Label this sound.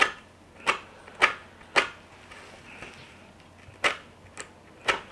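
tweezers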